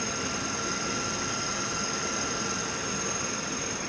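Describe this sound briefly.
Yaskawa SGMGH-20ACA61 1.8 kW AC servo motor running on a test stand.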